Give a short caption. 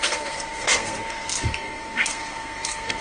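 Irregular light clicks and taps of a hand leather-stamping tool being pressed and worked into a piece of leather on a wooden table, over a faint steady whine.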